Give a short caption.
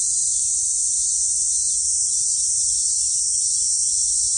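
Chorus of cicadas making a steady, high-pitched shrill drone that holds at one level throughout.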